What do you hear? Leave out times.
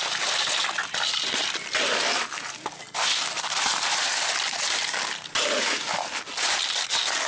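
Crushed ice crunching and rattling as handfuls are scooped and scattered over plastic cups packed in a metal basin.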